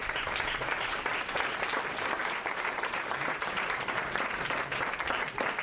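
An audience applauding, many hands clapping at once; it breaks out suddenly and then holds steady.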